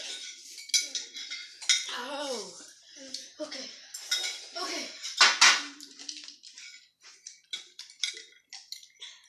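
Metal forks clinking and scraping against glazed ceramic bowls, a run of short sharp clicks that thickens in the second half, with a child's voice in the first half.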